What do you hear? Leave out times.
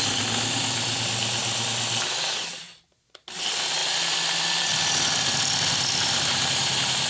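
Work Sharp Ken Onion Edition belt sharpener running with its abrasive belt against the steel blade of a pair of pruning shears.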